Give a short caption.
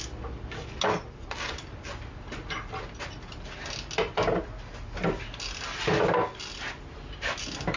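Hand tools and metal parts being handled during engine work: scattered sharp clicks, knocks and light clatter.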